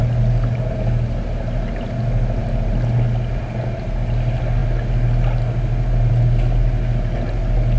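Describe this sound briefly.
Muffled underwater harbor noise heard through a GoPro's waterproof housing.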